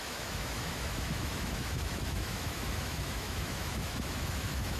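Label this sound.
waterfall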